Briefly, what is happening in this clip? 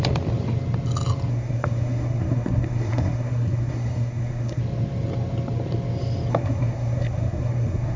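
A person chewing and crunching food close to the microphone.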